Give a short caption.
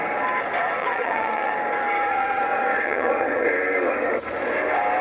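President HR2510 mobile radio's speaker receiving a transmission.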